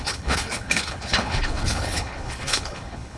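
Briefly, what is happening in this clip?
Trading cards and plastic card sleeves being handled on a table.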